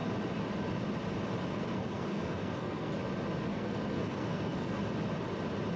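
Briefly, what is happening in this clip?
Steady rushing noise inside the flight deck of a Boeing 757-200ER on final approach. It is a constant blend of airflow and engine noise, with a couple of faint steady tones above the rush.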